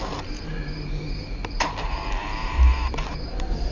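Crickets chirping in a steady, evenly repeating high pulse. Two sharp clicks come a little before the two-second mark, and a low thump a little before three seconds.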